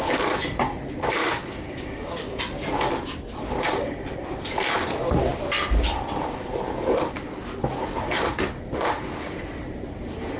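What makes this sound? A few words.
hairbrush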